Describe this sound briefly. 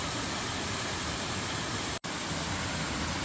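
Waterfall pouring over rock ledges.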